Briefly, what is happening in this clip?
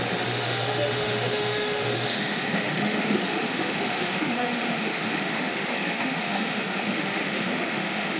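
Steady background hiss with a low hum from running equipment, typical of an aquarium's pumps and water flow.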